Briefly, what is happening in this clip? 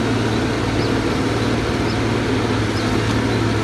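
Kobelco crawler excavator's diesel engine running steadily with a deep hum while it works its arm and bucket.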